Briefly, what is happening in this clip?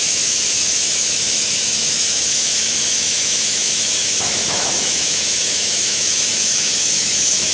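Sandblasting nozzle blasting abrasive grit at a glass pane with compressed air.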